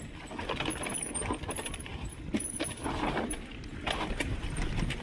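Mountain bike descending a rough dirt trail, rattling and clicking irregularly over the bumps, with a low rumble of tyres on the ground.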